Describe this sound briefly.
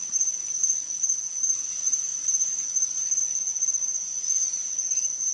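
Crickets chirping: a steady high-pitched trill with a regular pulse.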